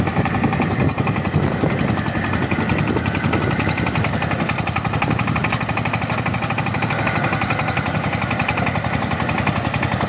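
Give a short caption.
Sifang two-wheel power tiller's single-cylinder diesel engine running steadily under load, a rapid, even chugging, as it pulls the tiller through wet paddy mud.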